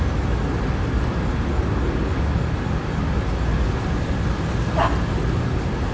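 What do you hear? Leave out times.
Steady low background rumble.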